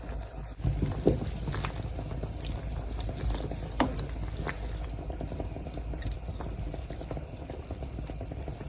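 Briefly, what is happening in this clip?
Pot of chicken and vegetable soup bubbling steadily on the stove, with a few sharp clicks.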